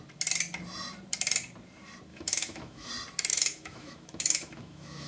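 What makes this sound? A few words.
ratchet wrench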